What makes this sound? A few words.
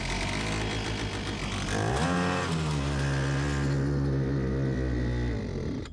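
outboard motor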